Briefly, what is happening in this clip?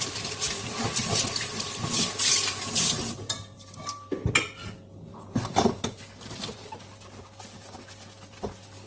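Dishes being washed by hand at a kitchen sink: a frying pan and dishes clink and knock against the sink.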